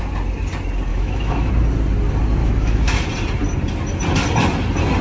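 Engines of large vehicles running with a steady deep rumble as vehicles load onto a ferry. About three seconds in, a loud hiss joins.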